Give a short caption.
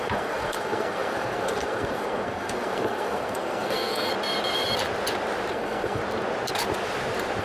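Cheap rotary welding positioner running on its newly fitted 15 RPM geared motor, a steady mechanical hum.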